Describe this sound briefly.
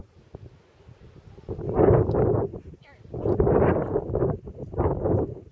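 A dog barking in repeated bursts, with quieter gaps between the bursts.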